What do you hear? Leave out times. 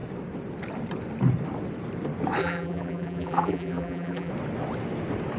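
Choppy water slapping and gurgling against a small aluminium boat's hull, with wind on the microphone and a few short, irregular splashes or knocks.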